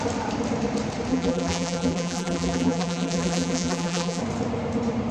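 Rubber-cutting machine spinning a blue rubber tube on a mandrel, running with a steady mechanical hum. A patter of rapid ticks and crackles comes in the middle as loose cut rubber strips whip around the spinning drum.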